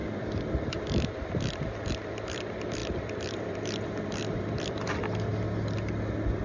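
Ratchet wrench clicking in an even rhythm, a little over two clicks a second, as a fitting on a hydraulic cab-jack pump is turned, starting about half a second in. A steady low hum runs underneath.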